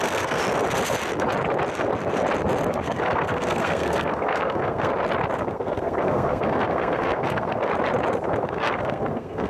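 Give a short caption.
Strong wind buffeting the microphone, mixed with rough surf surging and breaking against rocks, in a loud, uneven rush that rises and falls.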